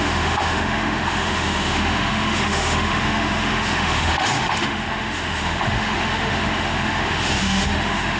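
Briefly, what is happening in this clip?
A heavy diesel machine's engine running steadily, with scattered knocks over it.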